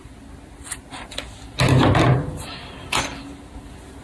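Metal scissors snipping yarn: a few faint clicks of the blades, then a louder, fuller handling sound about two seconds in and one sharp click a little after three seconds.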